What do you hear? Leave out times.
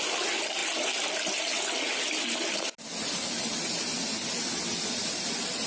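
Water running and splashing steadily from supply pipes into trout hatchery tanks, a continuous rushing hiss.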